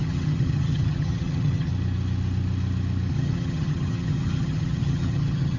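A steady, low-pitched engine drone, unchanging throughout.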